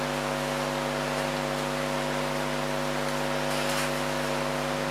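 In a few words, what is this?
mains hum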